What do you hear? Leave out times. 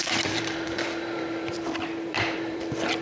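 Hands shuffling through a stack of thick chrome-finish Panini Select hockey cards.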